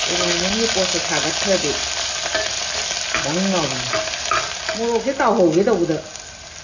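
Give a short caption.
Chopped greens and red chillies sizzling as they fry in an aluminium pot, with a metal spoon stirring and clicking against the pot.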